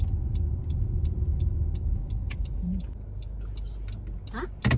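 Car cabin interior: low engine and road rumble while driving slowly, fading somewhat about halfway through. A short, loud noise near the end is the loudest moment.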